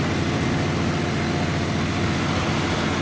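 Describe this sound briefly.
Diesel engine of a new John Deere 5075E tractor running steadily, heard from the driver's seat, with a steady low engine hum throughout.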